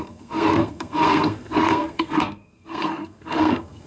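A four-jaw lathe chuck being spun by hand onto a threaded headstock adapter: a run of about seven short scraping strokes, one per turn, with a sharp click about two and a half seconds in.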